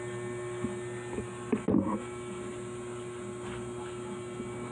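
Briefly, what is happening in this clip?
Steady electrical mains hum, with a few scattered clicks.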